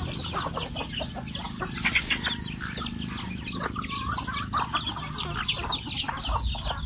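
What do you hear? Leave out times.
A flock of chickens clucking and calling continuously.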